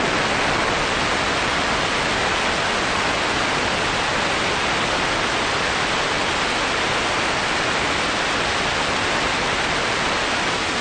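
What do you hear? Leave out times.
Noise inside the cabin of a Volkswagen Beetle bilcross race car: engine and car noise heard through the onboard camera as a steady, dense rush with no clear engine note.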